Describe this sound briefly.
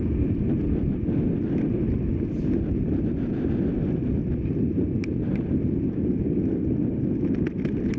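Steady wind buffeting on a bike-mounted action camera's microphone as a racing bike rides fast on a wet road, a dense low rumble with scattered faint clicks.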